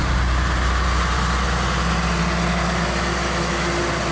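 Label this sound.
truck engine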